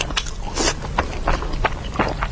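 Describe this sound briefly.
Close-miked mouth sounds of a person chewing a mouthful of sauce-coated food: a steady run of irregular short clicks and smacks.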